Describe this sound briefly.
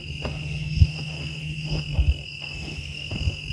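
A steady chorus of crickets trilling in high, continuous bands, with faint scattered clicks and knocks.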